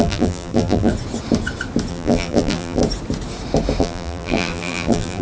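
Dry-erase marker writing on a whiteboard: a quick run of short strokes and taps, with a few brief squeaks of the tip.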